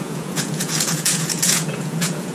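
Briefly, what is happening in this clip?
A 5x5 speed cube being turned fast by hand in a speedsolve: an irregular, rapid run of plastic clicks and clacks as its layers turn.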